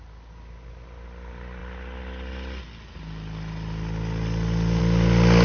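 A 1968 Triumph T120 Bonneville's 650 cc parallel-twin engine running as the motorcycle approaches, growing steadily louder, with a brief dip in the engine note about two and a half seconds in. Near the end it passes close by with a loud rush of engine and road noise.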